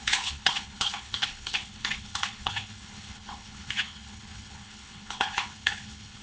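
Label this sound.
frying pan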